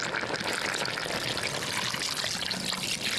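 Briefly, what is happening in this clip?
Water pouring in a steady stream from a jug into a clay pot of raw meat and vegetables, splashing onto the food.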